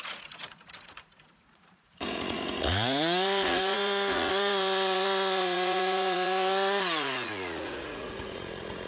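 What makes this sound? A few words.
chainsaw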